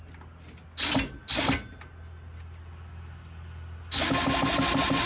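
A drill spinning an old McCulloch chainsaw engine over by its flywheel nut, to check for spark. Two short blips come about a second in, then from about four seconds a steady, loud whirring run with a rapid regular pulsing, about eight a second.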